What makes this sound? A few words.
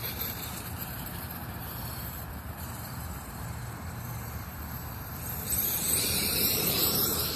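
RC car motor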